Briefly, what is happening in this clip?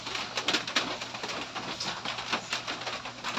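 Close-miked eating sounds: wet chewing and lip smacking of pancit canton noodles, a dense run of irregular mouth clicks.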